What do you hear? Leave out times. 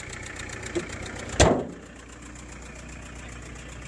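Volkswagen 1.9-litre TDI four-cylinder turbo diesel (1Z/AHU) idling with fine regular ticking.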